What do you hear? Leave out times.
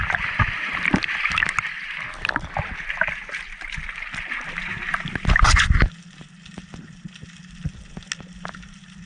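Underwater handling noise heard through a camera's waterproof housing.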